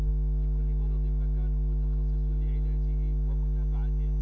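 Steady electrical mains hum, a low buzz with a stack of steady overtones above it, unchanging throughout.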